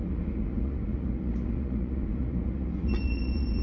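Steady low machinery hum. About three seconds in, a click and then a steady high-pitched beep from a UNI-T insulation resistance tester as its test voltage is applied to a hot plate terminal.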